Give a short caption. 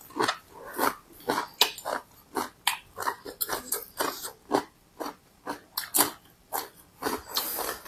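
Close chewing and crunching of crisp lettuce and seafood papaya salad.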